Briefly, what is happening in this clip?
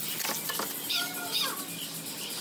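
A few light knocks and handling noises from working a thermocol foam sheet on a plastic table.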